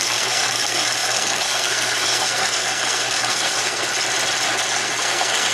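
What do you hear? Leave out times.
Atlas/Craftsman 12-inch lathe running steadily under power feed, with a steady low hum. Its motor, belt drive and change-gear train are turning the lead screw, which drives the carriage.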